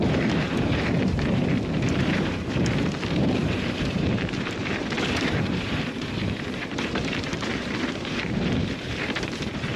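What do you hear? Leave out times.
Mountain bike ridden over a rough trail, recorded on a GoPro Hero 9: tyres rolling and the bike rattling, with many small knocks, under a continuous rush of wind across the camera microphone.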